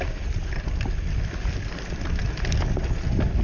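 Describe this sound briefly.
Mountain bike riding fast over a rough dirt trail: wind buffeting the microphone in a steady loud rumble, with frequent rattles and knocks from the bike jolting over bumps.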